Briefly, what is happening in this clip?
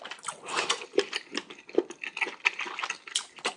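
Close-miked eating of spicy ramen and kimchi: steady wet chewing and crunching, broken by about seven louder noodle slurps.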